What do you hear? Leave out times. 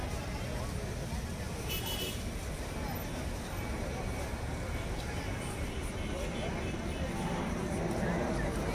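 Busy road traffic with vehicle horns honking.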